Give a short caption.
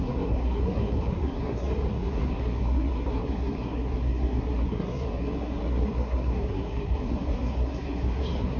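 Munich U-Bahn train running through a tunnel, heard from inside the passenger car: a steady low rumble of wheels on rails with a faint electric motor whine.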